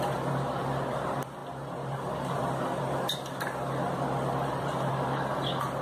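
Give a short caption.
Steel spoon clinking sharply against a small glass bowl a handful of times while egg mixture is scooped out, over a steady background hum.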